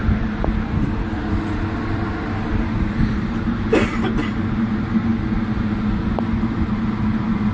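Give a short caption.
Steady low mechanical drone with a hum.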